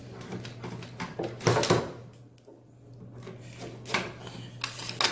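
Handling noise from a telescoping pole-saw extension pole being slid and worked: a few sharp clicks and knocks from its plastic collars and tube sections, about one and a half seconds in and again near the end, over a steady low hum.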